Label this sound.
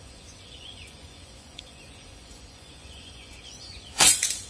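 air rifle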